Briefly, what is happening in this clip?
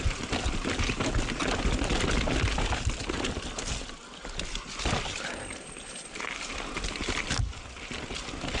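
Mountain bike riding over a rough trail: tyre noise and a steady clatter of rattles and knocks from the bike.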